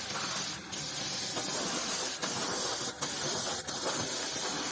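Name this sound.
spray gun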